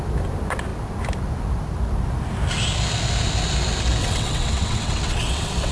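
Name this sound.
model airplane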